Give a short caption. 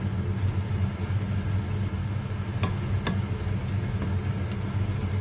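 A steady low hum with a wooden spoon stirring thick semolina halva in a stainless steel pot. The spoon gives scattered scrapes and knocks against the pot.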